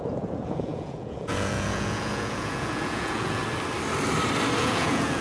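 Wind rumbling on a phone microphone while riding a bicycle, then, under one and a half seconds in, a sudden switch to louder road noise with motor traffic passing, one passing vehicle's pitch falling near the end.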